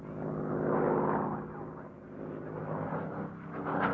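Rolls-Royce Merlin V12 engine of a Hawker Hurricane fighter flying overhead: a steady drone that swells about a second in, eases, and swells again near the end.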